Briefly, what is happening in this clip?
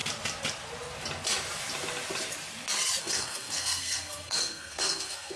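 A perforated steel spoon scraping and clicking irregularly against a metal pan while stirring a spice masala, which sizzles as it fries.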